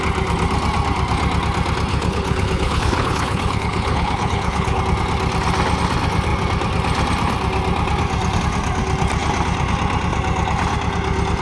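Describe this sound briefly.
Swaraj 724 FE 4WD tractor's two-cylinder diesel engine running steadily while pulling a cultivator through the soil.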